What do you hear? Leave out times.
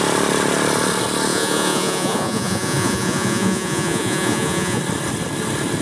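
Apollo 125cc pit bike's single-cylinder four-stroke engine running under way.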